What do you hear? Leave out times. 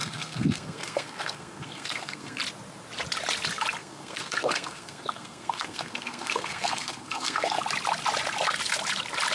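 Dog splashing about in a shallow muddy puddle: irregular sloshing and splashing of water, coming in uneven clusters.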